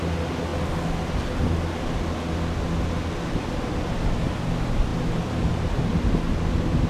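Several carpet air movers and a dehumidifier running together for flood drying: a steady rush of air over a low motor hum.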